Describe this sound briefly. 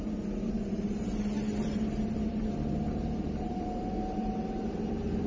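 A moving vehicle's engine running with a steady low road rumble.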